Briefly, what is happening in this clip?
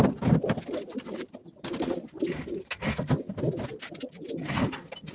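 Domestic pigeons cooing.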